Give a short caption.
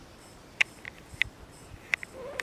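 Two cats play-fighting on carpet.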